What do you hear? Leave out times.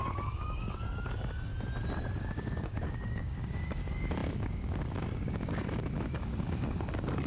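Audi e-tron FE06 Formula E car's electric powertrain whining.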